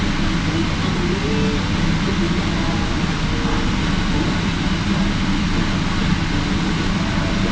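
Indian Pacific passenger train's stainless-steel carriages rolling slowly past: a steady low rumble of wheels on rail, with no distinct clicks.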